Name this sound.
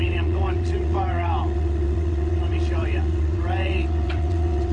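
excavator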